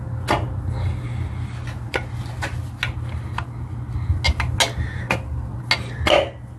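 Irregular light clicks and taps of metal engine parts being handled at the crankshaft and connecting rod of a MerCruiser 3.0 L four-cylinder, over a steady low hum. The loudest knock comes about two-thirds of the way in.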